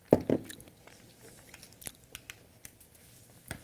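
Two knocks of something set down on a hard surface, about a third and a half second in, then scattered light clicks and handling noises in a small room.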